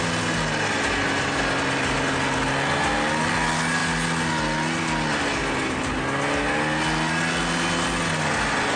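Snowmobile engine running under way along a groomed trail, its pitch rising and falling several times as the throttle is opened and eased, over a steady rushing noise.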